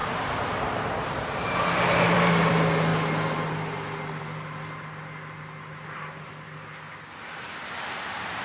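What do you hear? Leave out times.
Motorway traffic: a steady roadside rush of vehicles.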